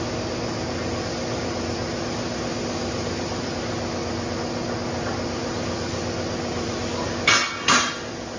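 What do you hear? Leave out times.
Steady hum of factory machinery with several steady tones, broken by sharp metallic bangs.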